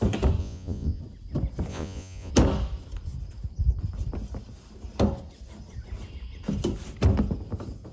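Four or five sharp knocks and clunks a second or two apart, the loudest nearly two and a half seconds in, as the steel top strap of an IBC tote cage is worked loose.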